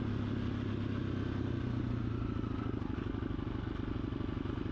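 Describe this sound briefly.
Dirt bike engine running as it is ridden along a dirt track.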